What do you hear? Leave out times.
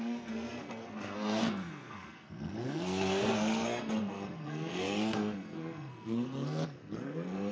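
Drift car's engine held at high revs while it spins donuts.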